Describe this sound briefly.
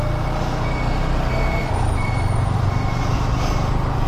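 Motorcycle engine running steadily in third gear at low road speed, with a constant low rumble of road and wind noise.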